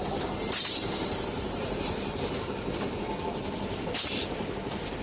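Two short hisses from a machine, about three and a half seconds apart, over a steady background din.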